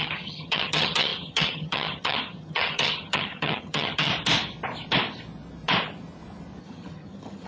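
Chalk striking a blackboard in quick strokes as words are written, about three taps a second, stopping about five and a half seconds in.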